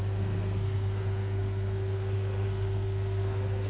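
A steady low electrical hum with a fainter, higher steady tone above it, holding constant throughout.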